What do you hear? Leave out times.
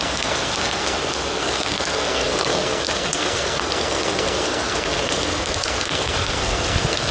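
Light rain pattering: a steady hiss with scattered, irregular drop ticks.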